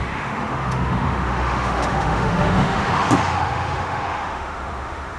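A road vehicle passing by: a noise with a low hum that swells, peaks about two and a half seconds in and then fades away. There is a sharp click at the start and another at the peak.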